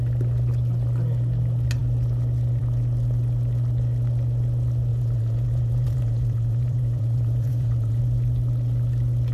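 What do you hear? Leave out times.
Water at a rolling boil in a large pot, bubbling steadily over a constant low hum.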